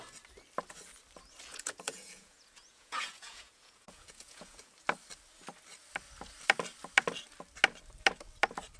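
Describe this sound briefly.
Cleaver chopping a thin fried-egg sheet on a thick wooden chopping block.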